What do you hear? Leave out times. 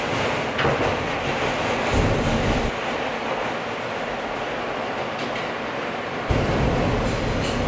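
New York City Subway E train running through a tunnel, heard from inside the car: a steady loud rumble and rattle of the wheels on the track.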